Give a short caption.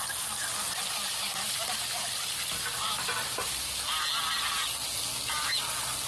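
Domestic geese honking on and off.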